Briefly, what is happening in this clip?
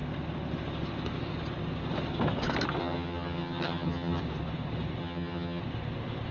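An engine runs steadily as the machine lifting a fiberglass boat hull out of its mold works.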